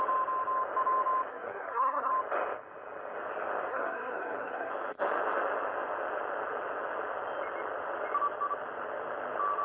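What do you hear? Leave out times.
An ATS25X1 shortwave receiver's loudspeaker hisses with band noise in USB mode while tuned across the 20-metre amateur band, cutting out briefly a few times.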